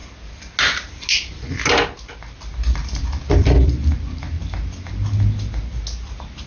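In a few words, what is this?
plastic packaging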